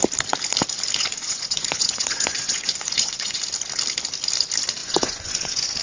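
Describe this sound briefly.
Footsteps walking on a forest trail, with irregular crunches and scuffs of dry leaves and twigs underfoot.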